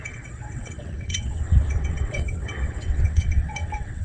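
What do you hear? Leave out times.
Small livestock bells tinkling in short, irregular light pings over a low, uneven wind rumble on the microphone.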